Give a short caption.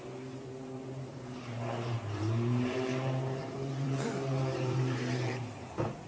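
Small propeller plane's piston engine droning steadily, its pitch shifting as the aircraft dives toward the sea.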